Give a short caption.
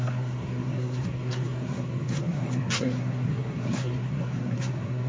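A steady low mechanical hum holding at one pitch, with a few faint clicks over it.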